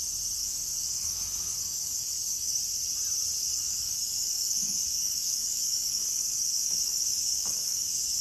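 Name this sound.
cicadas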